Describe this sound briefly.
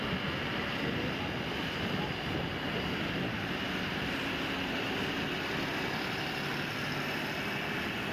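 Heavy flatbed lorry's diesel engine running steadily as the truck drives off under load.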